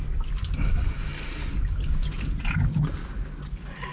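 A shovel stirring through muddy water and sodden leaves on a flooded car floor, with faint sloshing and drips and a few small ticks.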